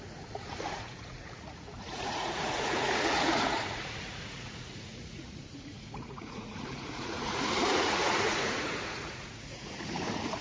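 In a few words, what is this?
sea waves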